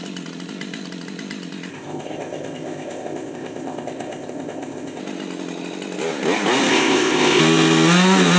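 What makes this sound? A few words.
chainsaw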